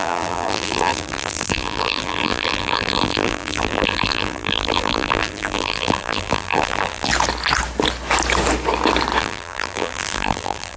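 Close-miked eating: chewing a spoonful of whipped-cream strawberry parfait, with a dense run of small wet mouth clicks and crunches that thins out near the end.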